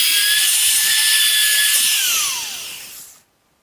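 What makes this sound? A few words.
router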